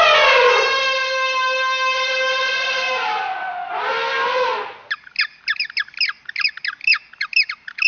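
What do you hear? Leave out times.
An elephant trumpeting: a loud, long call that falls in pitch.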